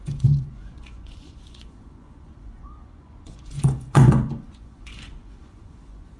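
Large metal fabric scissors being handled on a plastic-covered table: a small clink about half a second in and a louder metallic clatter a little past the middle, with faint fabric handling between.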